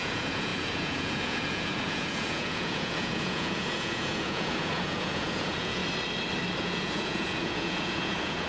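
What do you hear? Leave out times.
Freight wagons rolling over a railway level crossing.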